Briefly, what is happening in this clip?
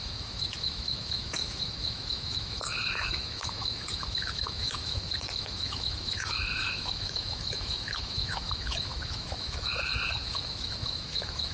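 Night insects trilling steadily in a high, fast-pulsing buzz.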